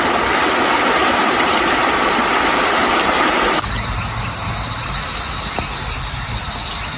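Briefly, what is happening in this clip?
Shallow rocky stream running over stones.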